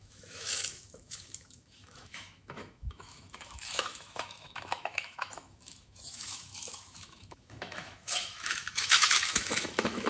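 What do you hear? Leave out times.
Small plastic containers being handled: lids clicking and knocking as they open, and glitter and sequins rattling and pouring out of them onto slime, in irregular bursts with short pauses between.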